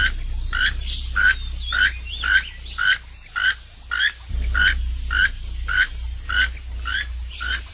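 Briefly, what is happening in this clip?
Rainforest sounds.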